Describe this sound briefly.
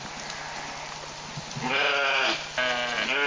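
Young farm animals bleating: a series of about five quavering bleats.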